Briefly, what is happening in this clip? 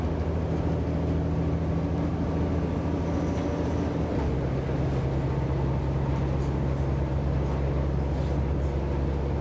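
A train running at speed, heard from on board.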